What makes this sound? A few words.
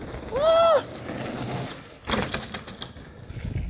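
mountain bike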